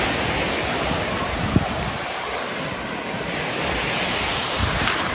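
Ocean surf breaking and washing up on the beach, a steady rushing noise. Wind buffets the microphone in low gusts, the strongest about one and a half seconds in and again near the end.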